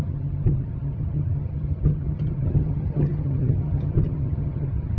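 Windshield wipers of a 2022 Toyota 4Runner sweeping the glass, heard from the cabin as a series of low thumps about one or two a second. The idling engine runs steadily underneath.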